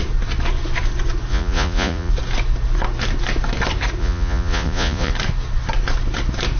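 Tarot cards being shuffled by hand: a quick, uneven run of light card snaps and flutters over a low steady hum.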